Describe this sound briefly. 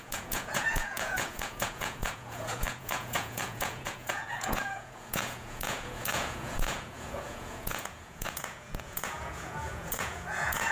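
Welding on a stainless-steel table: a run of sharp, irregular crackling clicks.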